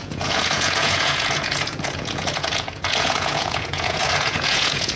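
Thin plastic-bag sheet crinkling and crackling as hands roll it over and along a sheet of dough, with a short break about three seconds in.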